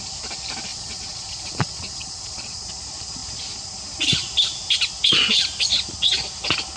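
Outdoor forest ambience with a steady high hiss. From about three and a half seconds in comes a quick run of short, high chirps and squeaks.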